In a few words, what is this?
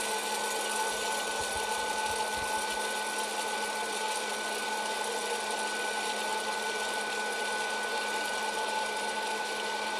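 popcorn popper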